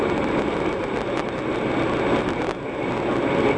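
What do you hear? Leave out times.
Steady road and tyre noise with engine hum from a car driving at a steady speed, and an occasional brief click or knock.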